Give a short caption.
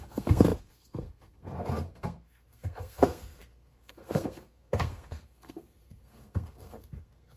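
Hardcover books and a cardboard box being handled: irregular rustling and scraping with light knocks and a few sharper taps.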